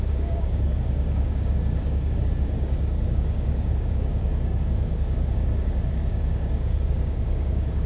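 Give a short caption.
Helicopter in flight, heard from on board: a steady, loud drone of rotor and engine with a heavy low rumble and a faint high steady whine, unchanging throughout.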